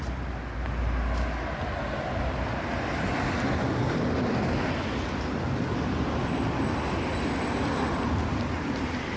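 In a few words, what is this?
car traffic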